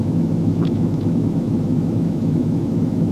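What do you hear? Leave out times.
Manitowoc 2250 crawler crane's diesel engine running steadily, a constant low drone heard from inside the operator's cab.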